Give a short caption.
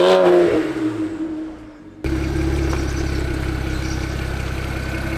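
BMW 335i's N54 twin-turbo straight-six running.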